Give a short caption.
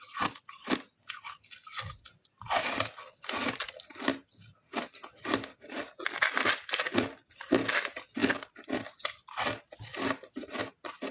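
Crushed white ice being bitten and chewed.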